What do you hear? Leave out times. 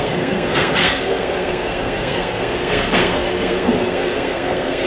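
Suburban train running steadily, heard from inside its rear vestibule: a continuous rumble with a steady hum.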